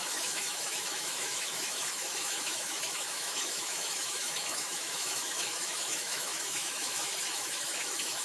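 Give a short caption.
Steady rain falling on a tiled roof, an even unbroken hiss of drops.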